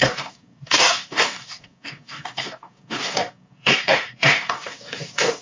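Plastic shrink wrap being torn and crinkled off a trading-card tin and its box, in an irregular run of short crackling rustles. The loudest come about half a second in and again around three and a half to four and a half seconds in.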